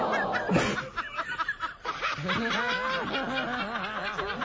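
Laughter, ending in a quick, even run of ha-ha notes that bob up and down in pitch, with a brief sharp hiss about a second in.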